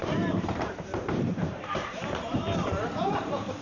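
Several people talking and laughing over one another, with a few sharp clacks of a skateboard striking a wooden ramp, the loudest about two seconds in.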